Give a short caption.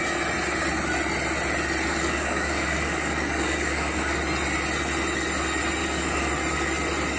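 Truck-mounted borewell drilling rig running steadily, its engine and compressed air drilling and blowing rock cuttings and dust out of the borehole.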